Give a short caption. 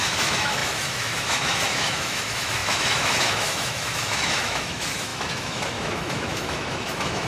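Freight train of boxcars rolling past, loud, its steel wheels clattering over the rail joints in a repeating rhythm.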